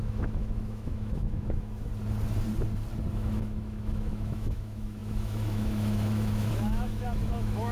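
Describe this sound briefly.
A small motorboat's engine running steadily at cruising speed.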